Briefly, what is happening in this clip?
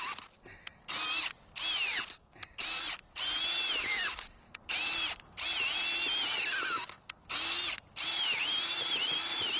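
Hart cordless drill turning a large earth auger into soil.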